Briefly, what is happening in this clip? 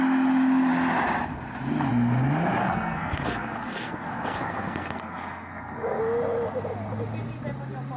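1995 Holden VS Commodore V6 doing a burnout.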